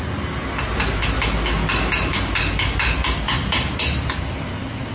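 Metal spoon clinking against a metal bowl about four to five times a second as salt is stirred into idli batter, in a run of ringing clinks that starts about a second in and stops after about four seconds.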